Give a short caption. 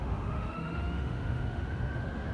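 Emergency vehicle siren wailing.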